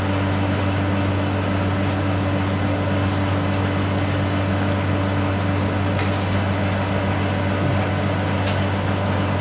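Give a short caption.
Steady low electrical hum of a running room appliance, with a few faint clicks of food being handled and eaten.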